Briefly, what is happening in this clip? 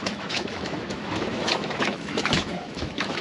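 Wind and water noise around a drifting fishing boat, with scattered sharp knocks and clicks from tackle and deck.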